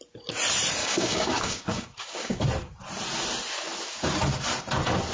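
A few light knocks and clicks with soft scraping and handling noise as a pizza is put into an RV's propane oven. The knocks are scattered, with a cluster of them near the end.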